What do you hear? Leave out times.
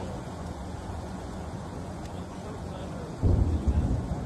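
Thunderstorm noise.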